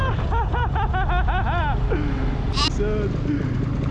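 Steady low rumble of a paramotor's engine and wind on the microphone in flight, with a man laughing over it in a quick run of short bursts during the first two seconds, and a brief hiss near three seconds.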